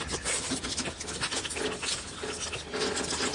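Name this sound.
dog licking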